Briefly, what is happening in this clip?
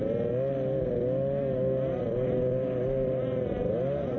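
Powerboat engine running hard, its pitch rising and falling over and over as the revs swing.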